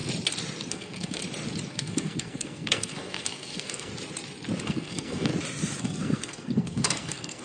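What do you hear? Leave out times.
Bicycle ridden over a rough, potholed road: irregular rattling and knocking from the frame and parts over the bumps, with tyre noise on the broken surface.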